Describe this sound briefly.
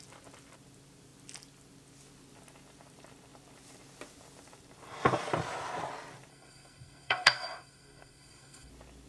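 A pot of oyster noodle soup bubbling at a boil.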